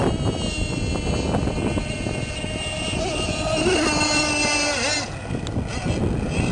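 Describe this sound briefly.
Gas-powered RC speedboat's small two-stroke engine running at high revs, a high whine that rises and falls in pitch with the throttle as the boat races across the water.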